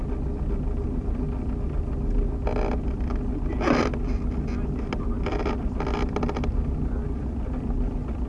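Cessna 172SP's four-cylinder Lycoming engine idling as the plane taxis, a steady low hum heard inside the cabin. Short bursts of noise come around three and six seconds in, and a single sharp knock about four seconds in.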